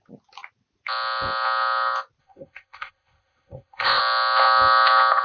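Handheld inductive tone probe sounding its loud buzzing tone twice: about a second long near the start, then again from about three and a half seconds in. Faint tapping of the probe tip on the cables comes in between. The tone means the probe is touching the Ethernet cable that carries the tone generator's signal, marking that cable as the one.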